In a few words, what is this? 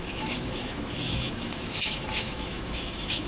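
knitting needles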